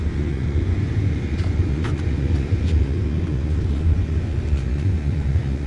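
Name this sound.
ambient rumble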